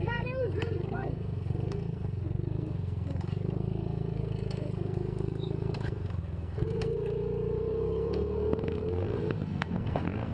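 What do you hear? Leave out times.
Honda CRF50F's small single-cylinder four-stroke dirt bike engine running as it is ridden, revs rising and falling.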